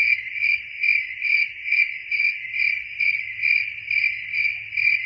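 Cricket chirping in a steady, even pulse, about four chirps a second.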